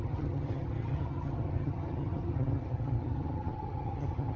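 Hong Kong MTR M-Train electric multiple unit running at speed, heard from inside the passenger car: a steady low rumble of wheels on track with a faint steady whine over it.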